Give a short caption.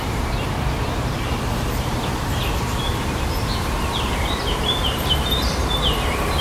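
Small birds chirping in short calls over a steady low background hum.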